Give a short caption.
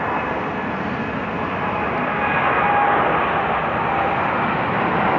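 Boeing 787-9 airliner's Rolls-Royce Trent 1000 turbofans at takeoff thrust: a steady jet rushing noise with faint whining tones as it rolls down the runway and climbs away.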